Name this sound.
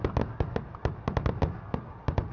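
fireworks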